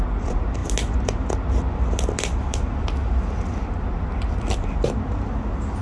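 Irregular light clicks and ticks, with a sharper knock about four and a half seconds in, over a low steady hum.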